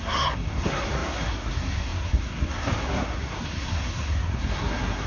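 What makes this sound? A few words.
lake waves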